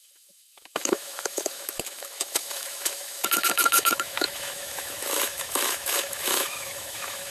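After about a second of silence, dry wood shavings and tinder crunch and crackle as they are handled. A quick run of sharp clicks comes about three and a half seconds in, then softer crackling as the shavings are set alight.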